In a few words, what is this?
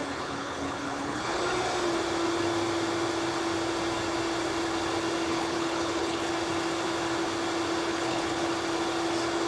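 blender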